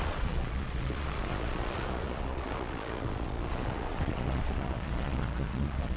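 Strong wind buffeting the microphone out at sea, over the wash of choppy waves.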